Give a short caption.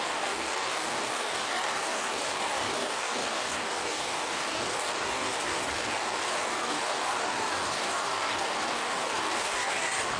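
Heavy monsoon rain pouring down onto open ground, a steady, unbroken hiss.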